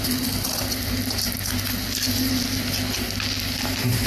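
Steel spoon scraping and clicking against the inside of a coconut shell, prying a fried egg loose from it; faint, irregular small clicks. The egg is sticking to the shell and is slow to come free.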